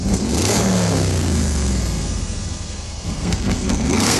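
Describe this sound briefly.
Mercedes-AMG G63's 5.5-litre twin-turbo V8 running on its exhaust while parked: a lumpy idle.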